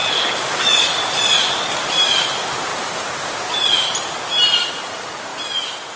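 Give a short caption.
Squirrel's alarm calls at a fox.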